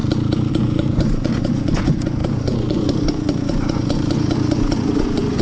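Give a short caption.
Off-road motorcycle engine running steadily at low, trail-riding revs.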